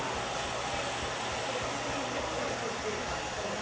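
Handheld hair dryer blowing steadily, a constant even rush of air as hair is blow-dried.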